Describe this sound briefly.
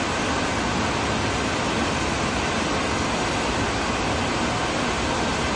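Steady factory-hall background noise: an even mechanical hiss and rumble with no separate knocks or other distinct sounds.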